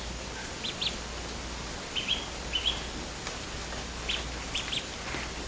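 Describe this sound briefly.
Duckling peeping.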